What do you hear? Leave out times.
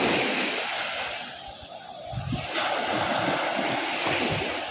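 Small sea waves breaking and washing up a dark pebble beach.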